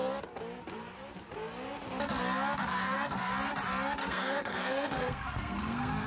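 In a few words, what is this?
car drifting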